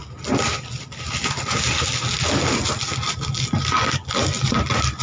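Clear plastic wrapping on a parcel crinkling and crackling as it is cut and pulled open by hand, with many quick, irregular crackles.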